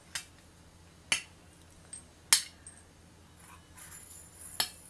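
Metal spoon and fork on a plate: three sharp clinks in the first half, then scraping with a light ring near the end.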